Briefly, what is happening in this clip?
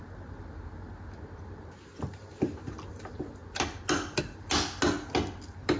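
Knife cutting cheese by hand over a ceramic bowl.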